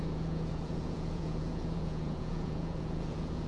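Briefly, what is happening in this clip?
A steady low machine hum with an even pitch, unchanging throughout.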